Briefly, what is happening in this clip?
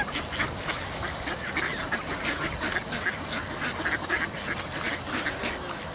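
Ducks calling.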